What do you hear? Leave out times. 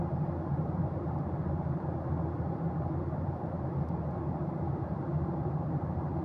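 Steady cabin noise of a Boeing 737-800 in flight, heard from a window seat: the low, even drone of its CFM56-7B jet engines and the airflow past the fuselage, with a few steady hums under it.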